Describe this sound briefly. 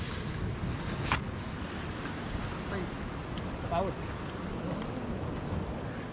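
Sea surf breaking and washing over a rocky shore, with wind buffeting the microphone.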